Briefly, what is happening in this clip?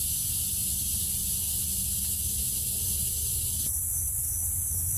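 Steady hiss over a faint low rumble, with no distinct event.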